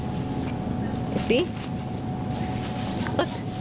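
Steady background rumble of a supermarket, with a faint constant hum, while a thin plastic produce bag is rubbed between fingers to open it. A short click comes about three and a half seconds in.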